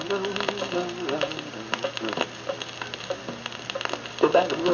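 Vinyl record playing on a turntable: a quiet instrumental passage with surface crackle and pops, and the band coming in louder about four and a half seconds in.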